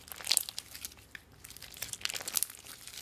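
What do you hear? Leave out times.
Clear slime packed with blue and white cube pieces being poked, stretched and squished by hand, giving sticky crackling clicks and crunches.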